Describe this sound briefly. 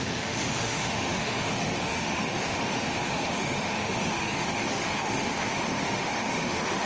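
Express train of LHB coaches behind an electric locomotive passing close at speed.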